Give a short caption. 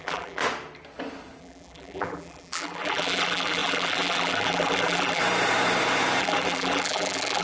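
Small wood lathe running while a turning tool cuts a spinning wooden handle blank: a steady hiss of cutting over the motor's low hum.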